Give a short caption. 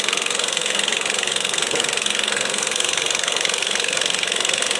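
Garden tractor engine running at a steady high speed under load, pulling a weight-transfer sled in a tractor pull.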